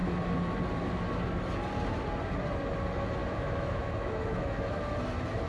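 Diesel locomotive of a standing passenger train running at idle: a steady low rumble with faint drifting tones above it.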